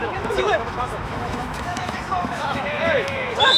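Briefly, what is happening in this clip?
Soccer players shouting on an outdoor field.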